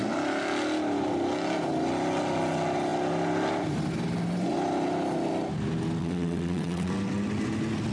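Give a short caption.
Lifted mud trucks' big engines revving hard, the note rising and falling again and again as the trucks are driven through mud.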